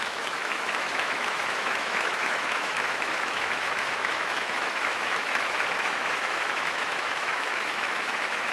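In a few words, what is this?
audience applause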